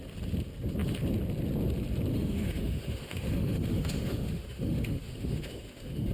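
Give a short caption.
Mountain bike riding fast down a rough dirt trail: wind rushing over the camera's microphone, mixed with the rattle and knocks of the bike and tyres over gravel and bumps.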